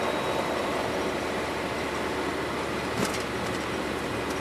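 Steady engine and road noise inside the cab of a GAZelle light truck driving in traffic, with a brief knock about three seconds in.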